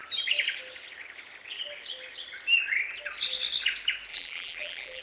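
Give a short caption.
Birdsong ambience: many small birds chirping and trilling.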